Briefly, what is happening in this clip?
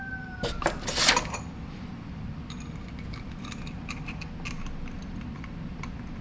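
Small metal parts clicking and tapping as the air inlet of an Ingersoll-Rand 2850MAX air impact is put back together by hand: check ball, spring, and screen with retainer. Scattered clicks run over a steady low hum.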